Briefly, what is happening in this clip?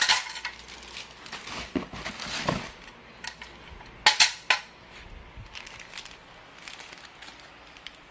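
Clear plastic packaging crinkling and rustling as a metal rear bicycle rack and its parts are handled and unwrapped, with irregular sharp clinks and knocks of the metal parts.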